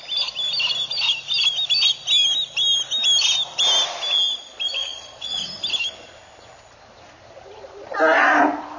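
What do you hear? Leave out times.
A bird calling.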